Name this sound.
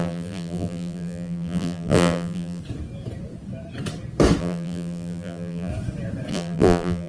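water bottle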